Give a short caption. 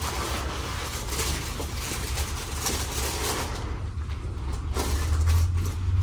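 Rubbing and rustling of a disposable sterile towel as hands and forearms are dried after a surgical scrub, in irregular scratchy strokes over a steady low hum.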